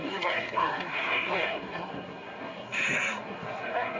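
Players and spectators shouting across a soccer field during play, with a brief shrill high-pitched cry about three seconds in.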